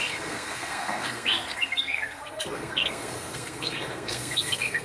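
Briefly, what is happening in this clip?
Red-whiskered bulbul singing.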